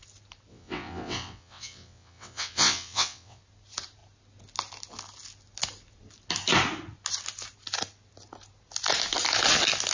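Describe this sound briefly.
Glitter slime squeezed from a piping bag and worked by hand, making sticky crackling and popping with scattered clicks.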